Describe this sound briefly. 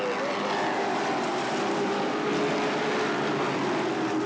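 A field of NASCAR race trucks running at racing speed together around a short oval, a steady, dense, continuous engine noise with no break.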